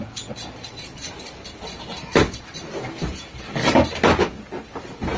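A few sharp clicks or knocks of small household objects being handled: one about two seconds in, then two close together about three and a half seconds in, the second being the loudest.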